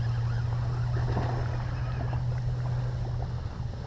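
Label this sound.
fish splash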